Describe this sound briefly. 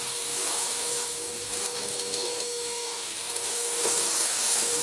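Bissell Helix Turbo upright vacuum running with a steady motor whine, sucking up crunchy debris that crackles and rattles through it in repeated surges.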